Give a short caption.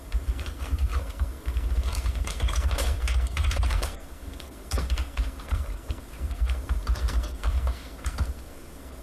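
Typing on a computer keyboard: irregular runs of quick key clicks, with short pauses between bursts.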